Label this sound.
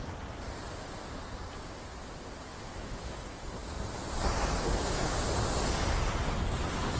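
ocean surf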